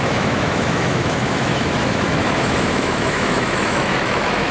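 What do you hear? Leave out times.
Street traffic: old trucks and motorbikes driving past with their engines running, at a steady overall level.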